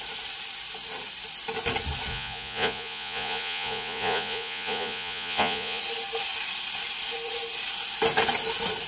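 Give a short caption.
Sliced bell peppers, carrot and onion sizzling steadily in oil in a honeycomb-textured stainless steel fry pan, stirred with a spatula that scrapes and taps against the pan now and then.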